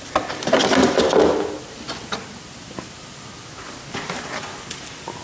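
Plastic clicks, knocks and rattles from the hard plastic body of an RC truck being handled and lifted off its chassis, a busy cluster in the first two seconds, then a few faint scattered clicks.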